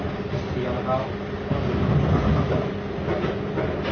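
Restaurant kitchen background noise: a steady mechanical hum with a few faint voices talking in the background.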